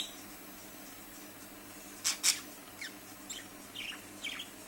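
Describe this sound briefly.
Budgerigars calling in short, sharp chirps scattered through the stretch, several of them falling in pitch.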